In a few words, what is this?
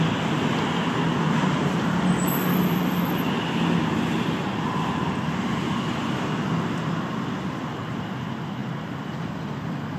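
traffic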